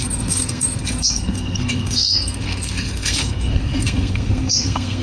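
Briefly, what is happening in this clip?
German Shepherd whimpering softly: a few short high squeaks that drop in pitch and two thin, drawn-out whines, with faint clinks of a metal chain leash.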